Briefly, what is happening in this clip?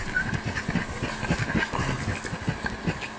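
Livescribe smartpen writing on paper.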